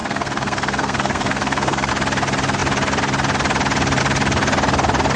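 Helicopter rotor chop over a steady engine hum, a fast even beat that grows slowly louder.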